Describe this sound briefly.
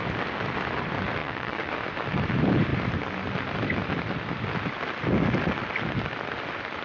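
Heavy rain pouring onto a concrete street and parked cars, a dense steady hiss.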